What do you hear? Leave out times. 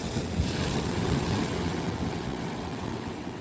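Sea waves breaking on the shore.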